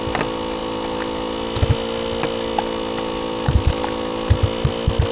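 Steady electrical hum with several pitches, broken by scattered short clicks and taps from computer keys and a mouse as the equation is edited. The taps come mostly in a cluster in the second half.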